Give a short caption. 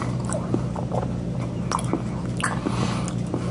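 Chewing a mouthful of lychee cake, a soft pastry with a gel filling, with scattered wet mouth clicks and smacks, over a steady low hum.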